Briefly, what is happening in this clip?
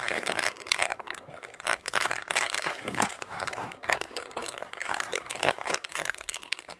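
Plastic snack packet crinkling and rustling as a packet of peanuts is opened and handled, with irregular crackles and crunches.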